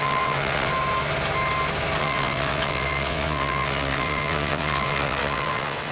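Komatsu PC128UU compact excavator's diesel engine running as it tracks along, its travel alarm beeping steadily at about one and a half beeps a second. The sound fades near the end as the machine moves away.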